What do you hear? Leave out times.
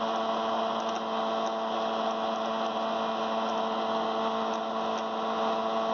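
Electric motor of a homemade magnet-and-coil generator rig spinning its propeller, running steadily with a constant hum over a whirring rattle. With the coil's output short-circuited for a load test, the pitch holds steady and the motor does not slow.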